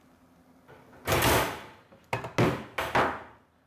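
Galvanized wire cage live trap tripped: its spring-loaded metal door snaps shut with one loud metallic clang about a second in, then several smaller clanks and rattles as the cage and door settle.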